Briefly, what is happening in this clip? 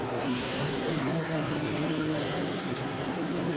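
Volkswagen Golf GTI TCR race cars' turbocharged 2.0-litre four-cylinder engines driving past on a soaked track, pitch climbing and falling again and again through gear changes, over a steady hiss of water spray.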